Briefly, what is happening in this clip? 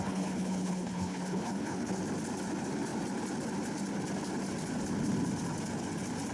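Kubota DC70 combine harvester's diesel engine running steadily, a constant low hum over machinery noise.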